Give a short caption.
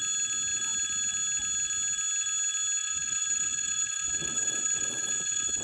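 Railroad crossing warning bell ringing continuously and steadily while the crossing signals flash.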